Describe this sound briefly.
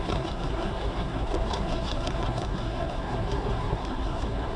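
Diamond HK36 Super Dimona motor glider's piston engine and propeller running steadily, heard inside the cockpit, with a faint irregular crackle over the drone.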